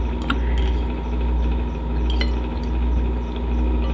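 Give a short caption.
A metal fork clinking and scraping against a ceramic bowl several times, short sharp clicks scattered through, over the steady hum of an electric fan.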